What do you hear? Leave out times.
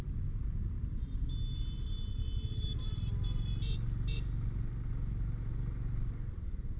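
Triumph Speed 400's single-cylinder engine running under way, under a heavy low rumble of wind and road noise.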